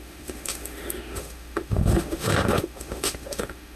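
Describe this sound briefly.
Packing tape being picked at, cut and torn off a cardboard box: irregular scratching, ripping and crinkling noises with a few sharp clicks.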